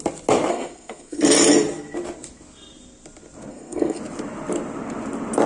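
Handling sounds of steel tweezers and a perfboard on a wooden desk: a few sharp light clicks and brief scraping as a desoldered resistor is gripped and pulled from the board.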